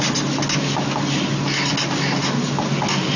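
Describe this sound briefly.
Felt-tip marker writing on paper: faint short scratchy strokes as letters and symbols are drawn.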